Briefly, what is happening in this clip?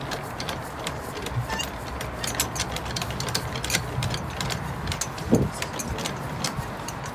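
Scattered light clicks and knocks of people moving about on a hard floor, over a steady low room hum.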